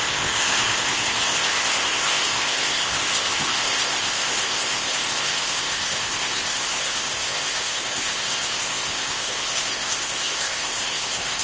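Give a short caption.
Steady rain falling on leafy trees: an even hiss, with a few sharper close drop hits now and then.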